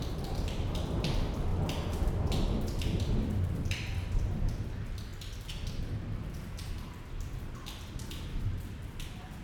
inner yard window, Piazza Cornelia Romana, Trieste, Italy - rain, drops, thunder